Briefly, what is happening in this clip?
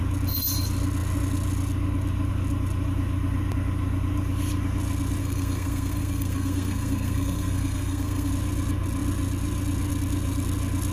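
Steady low mechanical hum.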